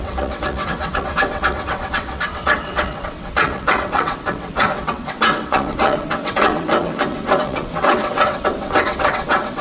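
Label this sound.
metal filing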